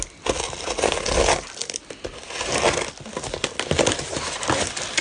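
A knife slicing into a package and the wrapping being torn and pulled open, in an irregular run of scratchy rustles and tearing sounds.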